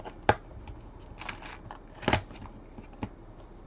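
A pack of rugby league trading cards being taken from its box and opened by hand: a sharp click about half a second in and another just after two seconds, with light rustling between as the wrapper and cards are handled.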